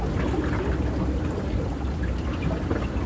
Villefranche-sur-Mer, France - Villefranche sea sounds
Sounds of the waves being broken up from within the rocky jetty. Mics were under some rocks and close to the water, so sounds from outside the jetty are reduced.
(Zoom H4n internal mics)